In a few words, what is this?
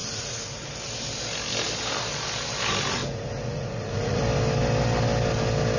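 air spray gun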